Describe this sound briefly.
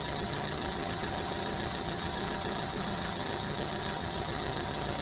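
Steady hum of an engine idling.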